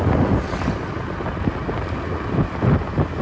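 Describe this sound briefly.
Vehicle travelling along a road: steady engine and road noise with gusts of wind buffeting the microphone.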